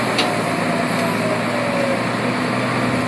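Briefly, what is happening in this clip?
Tractor engine running steadily under a constant mechanical din.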